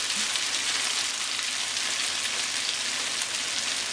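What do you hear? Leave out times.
Chicken, onion, green pepper and carrot sizzling steadily as they stir-fry in a frying pan over a gas burner, with a few scattered knocks as the pan and food are moved.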